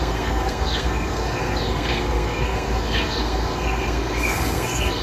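Birds chirping: short, thin, high chirps scattered through the middle, over a steady low outdoor rumble.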